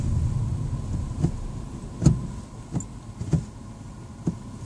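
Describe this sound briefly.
Car driving, heard from inside the cabin.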